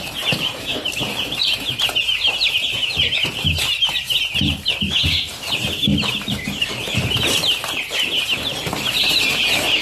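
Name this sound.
chick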